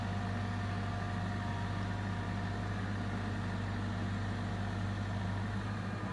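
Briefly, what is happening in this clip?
Caterpillar TH460B telehandler's diesel engine running steadily while the boom is raised and extended, with a whine above it. The engine note and whine change pitch a few times as the boom hydraulics are worked.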